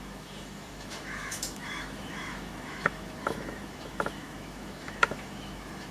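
Marker pen writing on a whiteboard: faint scratchy strokes, then several sharp taps as the pen meets the board, the loudest about five seconds in.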